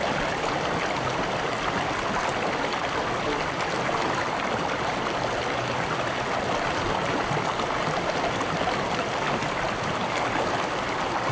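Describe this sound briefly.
A shallow, rocky stream running over and between boulders: a steady rush of water.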